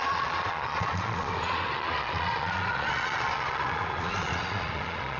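Volleyballs being hit and bouncing on a hardwood gym floor: dull thuds at irregular intervals, echoing in a large gym over a steady background murmur.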